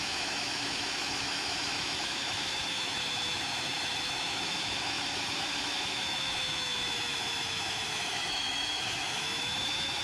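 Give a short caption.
Magnetic drill running with a steady high whine as its cutter bores through a thick-walled steel tube.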